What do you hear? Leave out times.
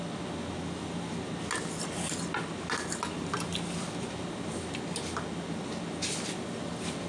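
Metal fork clinking and scraping on a plate as noodles are eaten.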